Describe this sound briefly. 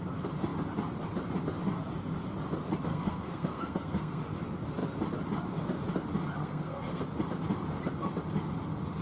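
Freight train of tank wagons rolling past, steel wheels clicking over the rail joints over a constant rumble of the cars.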